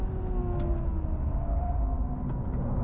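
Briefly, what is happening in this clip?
Hyundai Ioniq 5 N dual-motor electric car heard from inside the cabin at track speed, under heavy road and tyre rumble. Its pitched drive sound falls as the car brakes for a corner.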